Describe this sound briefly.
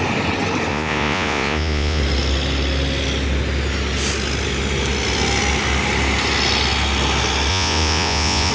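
Heavy diesel construction vehicles running steadily.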